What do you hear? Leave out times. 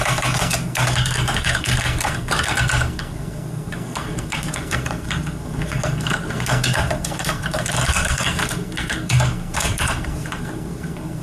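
Typing on a computer keyboard: quick runs of keystrokes with short pauses between them.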